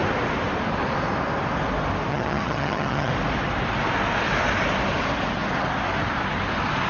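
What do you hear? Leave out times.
Boeing 787 Dreamliner on final approach, its jet engines making a steady rushing noise that swells and eases a little.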